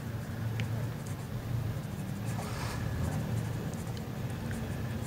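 Pen writing on paper, faint scratching strokes and small ticks as words are written out by hand, over a low steady hum.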